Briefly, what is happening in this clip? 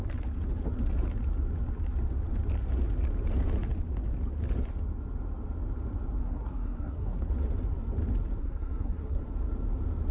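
A van being driven, heard from inside the cabin: a steady low rumble of engine and road noise, with a faint whine that slowly falls in pitch.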